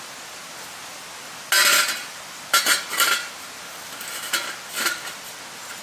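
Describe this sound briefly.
Stainless steel wood-burning camp stove being handled and assembled.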